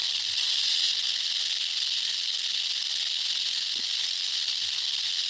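Rattlesnake rattling its tail: a steady, high-pitched dry buzz.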